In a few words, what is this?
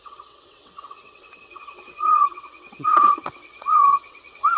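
bird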